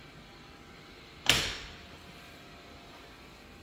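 A door being shut: one sharp bang about one and a half seconds in, with a short ring after it.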